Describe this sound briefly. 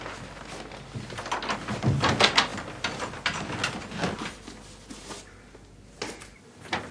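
Irregular knocks, clunks and rustles of movement in a room.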